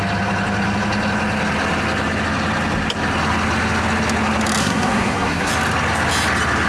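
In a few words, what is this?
diesel engine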